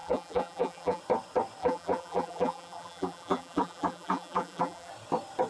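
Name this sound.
mallet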